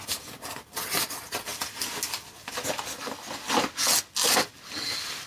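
Packaging being opened by hand: a yellow padded mailer and cardboard box rustling, crinkling and tearing in irregular scrapes, loudest about three to four seconds in.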